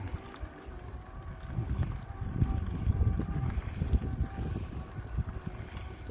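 Wind buffeting the microphone of a camera on a bicycle climbing slowly uphill, an irregular low rumble that is strongest from about one and a half to four and a half seconds in.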